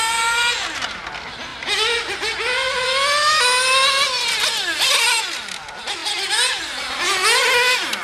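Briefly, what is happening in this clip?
Nitro engine of a Kyosho Inferno GT3 RC car running at high revs on track. Its pitch climbs in long rising sweeps under throttle and drops sharply several times as the car slows and passes.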